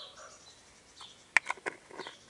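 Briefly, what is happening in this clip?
Salt shaken from a shaker over a metal bowl.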